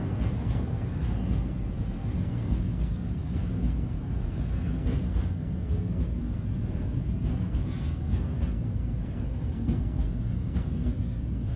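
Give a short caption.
KRL electric commuter train running along the track.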